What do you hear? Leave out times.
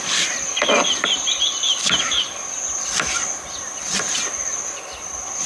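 A knife slicing dragon fruit on a plastic cutting board.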